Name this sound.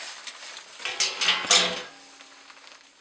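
electric kettle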